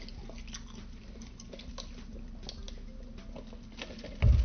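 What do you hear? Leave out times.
Close-up chewing and wet mouth sounds: soft smacks and small clicks, low in level.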